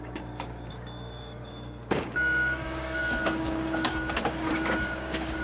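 Heavy diesel machinery running steadily, with a sharp knock about one and a half seconds in, after which a backup alarm starts beeping at a little more than one beep a second over the engine.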